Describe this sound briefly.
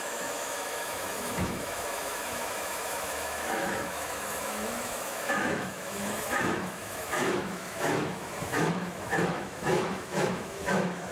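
Steam locomotive starting a train.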